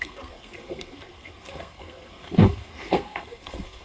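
Crushed berry pulp and water poured from a plastic bowl onto a cloth strainer, faintly splashing and dripping. A dull thump comes about two and a half seconds in, with a softer one just after, as the bowl and cloth are handled.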